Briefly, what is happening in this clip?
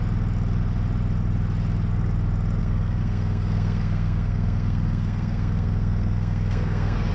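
Oxy-fuel cutting torch hissing as it cuts steel plate, over an engine running steadily.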